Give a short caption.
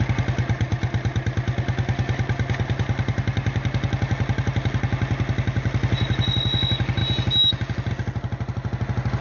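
Old Royal Enfield Bullet's single-cylinder four-stroke engine idling with a steady, evenly spaced thump.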